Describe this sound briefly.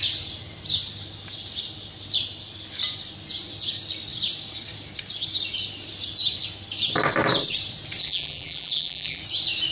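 Many small birds chirping and twittering without pause, with a few short knocks of handling at the bowl.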